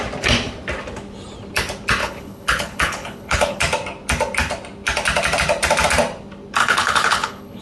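Typing on a vintage Leading Edge keyboard with clicky Alps SKCM Blue switches: scattered keystrokes, then fast runs of presses in the second half.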